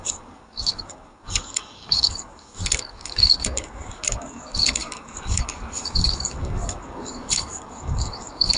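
Clicks, rattles and low thumps as a fishing rod and line are handled and a hooked patin catfish is hauled up a grassy riverbank. A short high chirp repeats about once a second behind them.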